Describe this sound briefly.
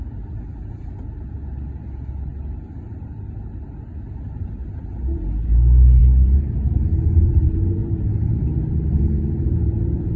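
Inside a Hyundai car: low engine and road rumble while driving, which dies down as the car slows and waits at a traffic light.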